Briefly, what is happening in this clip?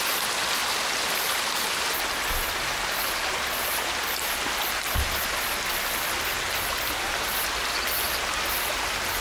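Steady rush of flowing water, with a few soft low thumps.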